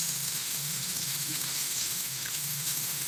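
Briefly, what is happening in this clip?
Steamed chana dal mangochi (lentil dumplings) sizzling steadily as they fry in hot oil in a pan, with fine crackles throughout, while a silicone spatula stirs and turns them.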